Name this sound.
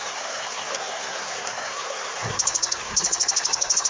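nuthatch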